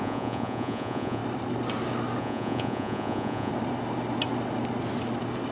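Steady hiss with about half a dozen sharp, brief ticks, the loudest about three-quarters of the way through: a camcorder's autofocus hunting in and out of focus.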